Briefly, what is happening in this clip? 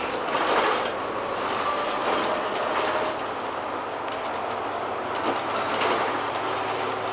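Ride noise inside a Volvo Plaxton President double-decker bus on the move: the engine and drivetrain running steadily, with body rattles.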